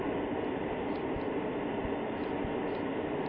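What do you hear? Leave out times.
Lower Lewis Falls rushing steadily, heard from behind the falling curtain as the water pours into the plunge pool. A few sharp ticks stand out over the rush.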